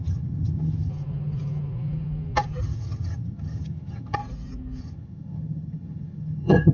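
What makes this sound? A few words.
kitchen utensil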